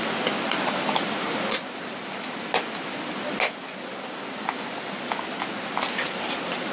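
Small clicks and ticks of metal tweezers prying the camera module off a feature phone's circuit board, with three sharper clicks in the middle, about a second apart.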